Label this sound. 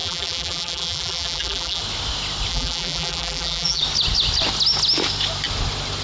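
wire tightener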